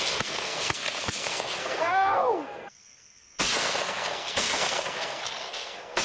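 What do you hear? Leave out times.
Rifle gunfire, shot after shot in quick succession.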